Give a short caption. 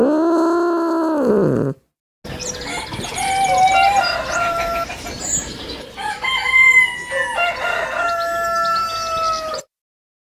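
Roosters crowing and chickens calling and clucking, in several short separate clips.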